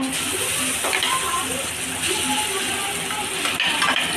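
Ground chana dal paste sizzling as it is spooned into hot oil in a kadhai, the hiss starting just after it hits the oil. A few clinks of the metal spoon against the pan, about a second in and near the end.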